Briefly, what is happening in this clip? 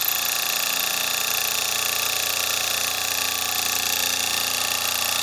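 Mini milling machine running a fly cutter across the face of a welded 1/8 in aluminium plate, skimming it flat.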